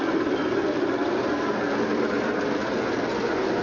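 G-scale model train running along its track: a steady, even rolling noise.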